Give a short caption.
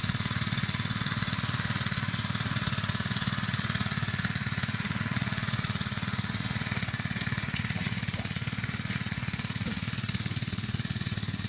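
A small engine running steadily at an even speed.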